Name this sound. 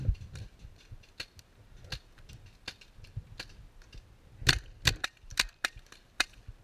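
paintball gunfire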